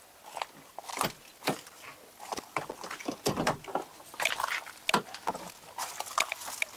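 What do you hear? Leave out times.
Rummaging through gear: irregular clicks, knocks and clatter of things being moved and set down while searching for barbecue skewers.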